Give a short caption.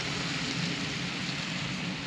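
Blackened shrimp in a hot oiled frying pan sizzling as half-and-half is poured in, the sizzle slowly easing as the cream goes in.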